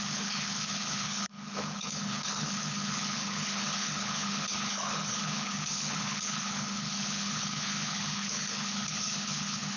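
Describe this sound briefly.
Chopped water spinach (kalmi saag) and potatoes sizzling in hot oil in an aluminium kadhai. A metal spatula scrapes and clicks against the pan as it is stirred.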